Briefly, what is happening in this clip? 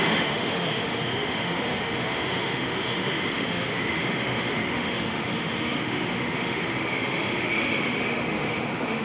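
The Northrop YB-49's turbojet engines running.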